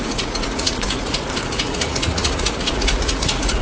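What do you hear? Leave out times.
Bicycle in motion: low wind rumble on the mounted camera's microphone, with frequent irregular sharp ticks and rattles from the bike and mount over the road surface.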